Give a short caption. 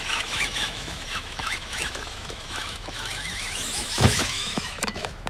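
Arrma Granite Voltage 1/10 RC monster truck's brushed 540 motor and drivetrain whirring as it drives over grass.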